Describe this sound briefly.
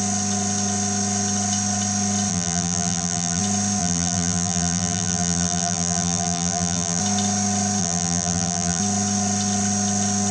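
Electric vacuum pump and high-voltage supply of a homemade Farnsworth-Hirsch-Meeks fusor running while the fusor is lit: a loud, even hum with a high whine over it, unchanging throughout.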